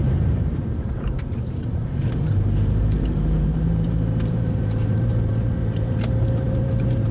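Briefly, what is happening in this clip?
Car engine and road noise heard from inside the cabin while driving, the engine note rising and falling as speed changes.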